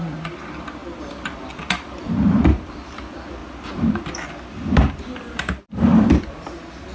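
Key turning in a newly fitted drawer lock: a series of small metal clicks with a few dull knocks of the drawer, the loudest about two and a half and five seconds in.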